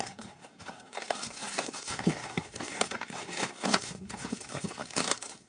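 Plastic shrink-wrap being torn off a trading-card blaster box and crinkled in the hands: a dense run of crackles and small tearing sounds.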